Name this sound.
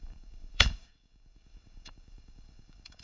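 shotgun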